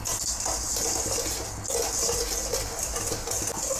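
A utensil stirring dry white and brown sugar in a stainless steel bowl: a gritty rasp of sugar grains on the steel with irregular scrapes and light clinks against the bowl.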